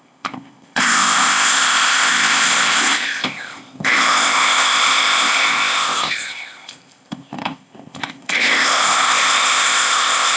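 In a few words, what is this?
power tool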